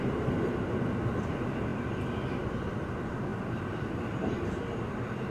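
Tokyo Metro Ginza Line 1000 series subway train running through a tunnel, heard from inside the car: a steady rumble of wheels on rail that grows a little quieter toward the end.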